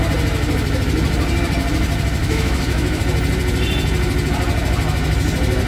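Steady low hum that holds an even level throughout.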